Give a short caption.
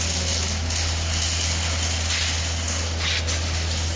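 Steady low hum of a running grinding machine, the pulverizer's motor, holding an even level throughout, with a few faint crackles over it.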